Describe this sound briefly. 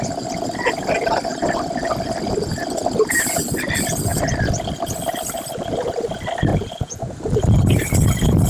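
Small portable air compressor running steadily, with the hiss of air from a paint spray gun.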